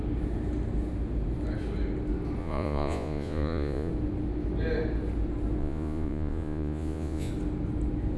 Suvarnabhumi International Airport, Bangkok - At the airport
walking at the airport
Samut Prakan, Thailand, May 2014